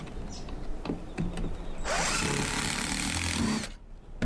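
Power drill driving a screw into a composite deck board, running for about a second and a half partway through, with a few knocks from handling the tool and board before it.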